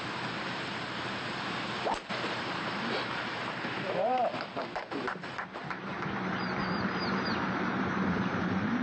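A golf tee shot: one sharp crack of the club head striking the ball about two seconds in, over steady outdoor background noise, with the ball hit from the tee with a club other than a driver. A couple of seconds later a brief voice-like sound and a quick string of sharp clicks follow.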